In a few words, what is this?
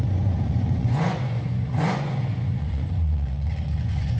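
car engine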